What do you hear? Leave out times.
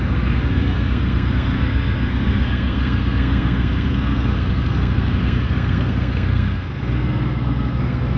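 Steady low drone of a diesel engine running.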